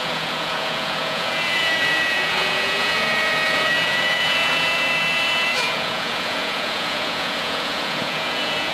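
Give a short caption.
Diesel engines of heavy earthmoving machinery, a dump truck and a vibratory soil roller, running steadily.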